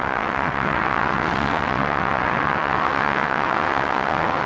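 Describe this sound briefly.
Steady road traffic noise.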